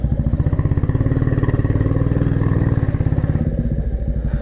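Royal Enfield Classic 350's single-cylinder engine running under way, with a steady, even thumping beat.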